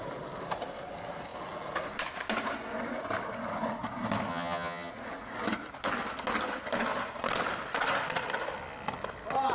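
Skateboard wheels rolling on concrete with repeated sharp clacks of the board and trucks hitting and riding a concrete ledge, the hits coming thickest between about five and a half and eight and a half seconds in.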